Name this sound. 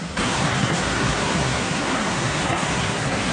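waterfall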